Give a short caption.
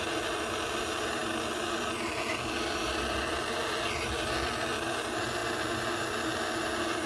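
Jeweler's gas torch flame burning with a steady hiss, held on the piece to keep it at soldering temperature while medium solder flows into the joint.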